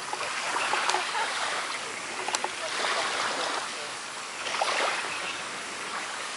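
A vast flock of red knots in flight: a dense rushing noise of massed wings and calls that swells and fades about every two seconds.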